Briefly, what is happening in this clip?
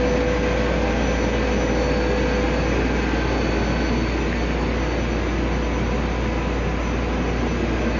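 Steady mechanical drone with a constant hum tone over a low rumble.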